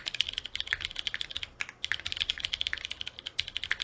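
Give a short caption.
Steady fast typing on a Moment R0 custom mechanical keyboard with lubed, filmed Butter Brown switches, a half-aluminum plate and GMK Striker ABS keycaps: a dense stream of key clacks broken by a few short pauses.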